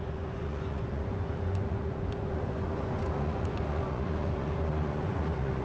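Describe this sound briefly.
Road traffic passing on the highway beside the lot, swelling as vehicles go by, over a steady hum.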